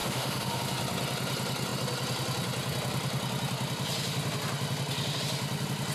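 Cruiser motorcycle engine running at a steady idle, an even, rapid low pulsing that holds without revving.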